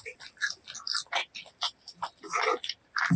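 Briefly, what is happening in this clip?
Close-miked eating sounds.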